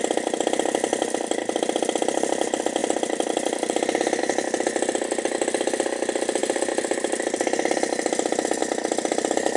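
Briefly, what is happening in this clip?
A 17cc petrol two-stroke model aeroplane engine swinging a propeller on a test stand.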